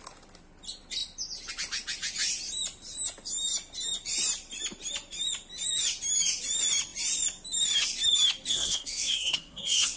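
A black-winged myna (jalak putih) giving rapid, repeated harsh squawks, several a second, as it is handled and taken from its cardboard box, with wing flapping among them. The calls start about a second in, after rustling from the box.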